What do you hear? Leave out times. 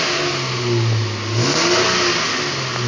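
A 2006 Kia Grand Carnival's 3.8-litre V6 runs at a steady idle.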